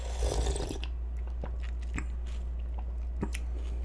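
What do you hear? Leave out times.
Close-miked chewing and crunching of a mouthful of yeolmu naengmyeon (cold noodles with young-radish kimchi).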